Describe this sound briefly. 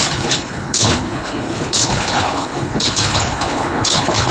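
Cubes of raw plantain clicking and knocking against a ceramic bowl as a hand picks through them, about a dozen sharp irregular clicks over a soft handling rustle.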